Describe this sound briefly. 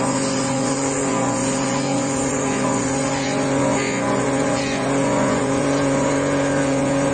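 Horizontal wood boring machine running steadily, its motor giving a steady hum while the spinning bit bores into a wooden beam and throws out shavings.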